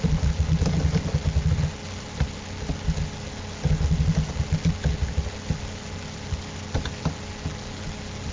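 Typing on a laptop keyboard, picked up by the built-in microphone as dense low thumps in two spells with a few sharper clicks after, over a steady electrical hum.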